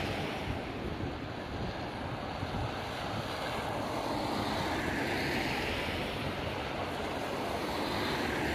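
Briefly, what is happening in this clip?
Steady rain on a street.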